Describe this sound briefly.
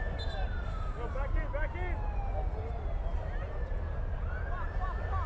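An emergency-vehicle siren wailing: its pitch rises, holds, slowly falls.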